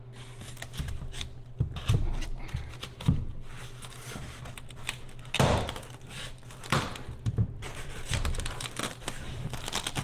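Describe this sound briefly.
Utility knife cutting through EPS foam-board insulation: irregular scraping, crunching strokes with several sharp cracks as the foam gives way.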